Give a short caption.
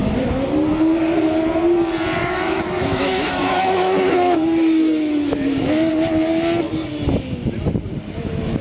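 OMS 200M single-seater racing car's engine revving hard through a sprint run. Its pitch climbs and falls several times.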